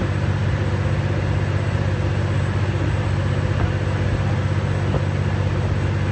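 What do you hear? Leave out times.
High-speed passenger ferry underway at cruising speed: a loud, steady low engine drone with an even hiss above it.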